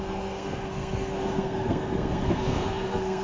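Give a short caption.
Outboard motor of a mini speedboat running steadily at full speed, with wind on the microphone.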